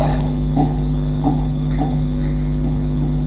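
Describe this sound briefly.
Steady electrical mains hum with a buzzy stack of harmonics.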